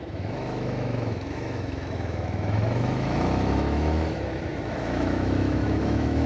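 Motorcycle engine accelerating on the road, its pitch climbing twice, with a steady rushing noise underneath.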